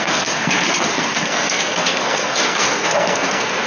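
Hail and rain falling hard: a steady hiss with many irregular, sharp clicks of hailstones striking.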